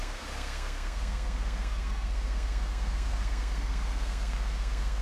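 A cruising boat's diesel engines running under way, a low steady drone that settles into a fast, even throb about a second in, over the rush of the wake water and wind.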